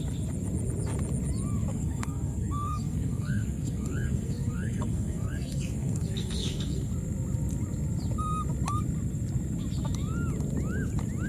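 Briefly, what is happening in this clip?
Outdoor ambience.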